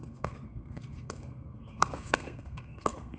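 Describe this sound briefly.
Pickleball rally.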